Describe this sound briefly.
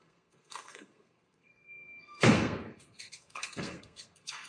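Metal clips and band of a cap embroidery frame clicking and clanking as a finished cap is unclipped and pulled off the frame: a handful of sharp metallic knocks.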